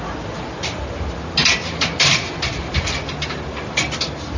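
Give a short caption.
Sharp metallic knocks and clinks from the steel parts of a shelving rack being handled and fitted together.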